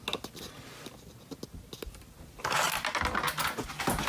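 Small clicks and taps of handling noise: a few sharp single clicks near the start, then a dense clatter of clicks and rustling about three seconds in.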